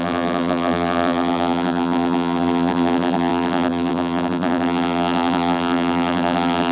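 Antonov An-22's Kuznetsov NK-12 turboprop engine with contra-rotating propellers running steadily just after start, the first of its four engines to be started: an even drone with a strong low hum.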